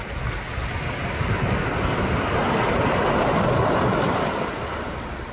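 A wave surging onto the beach, building to a peak about three and a half seconds in and then washing back and fading. Wind rumbles on the microphone throughout.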